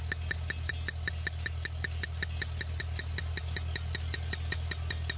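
Air-powered missile (mole) boring tool hammering its way through soil, its internal ram striking the head in a rapid, even tut-tut-tut of about eight strikes a second, over a steady low drone.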